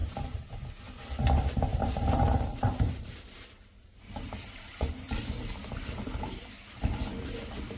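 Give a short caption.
Kitchen tap running into a stainless-steel bowl of chestnuts in a steel sink while hands rub them clean.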